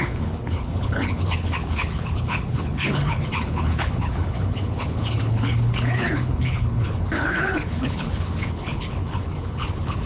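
Chihuahua-type puppy crying out in short, wavering bursts during rough play-fighting, a handful of times, with scuffling between the cries.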